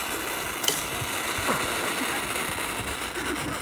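Steady hiss of snow melting and sizzling against the hot cylinder and exhaust pipe of a Kawasaki KLX140L dirt bike, with one faint click about a second in.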